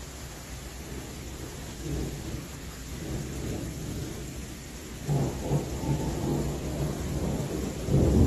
Soundscapes > Nature
STORM-Samsung Galaxy Smartphone, CU Thunderstorm, Lightning, Light to Heavy Rain Nicholas Judy TDC
Thunderstorm and lightning with light to heavy rain.
heavy, lightning, Phone-recording, rain, thunder, thunderstorm